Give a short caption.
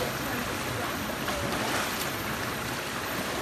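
Steady splashing and rushing of river water as people wade around an elephant and throw bucketfuls of water over its back.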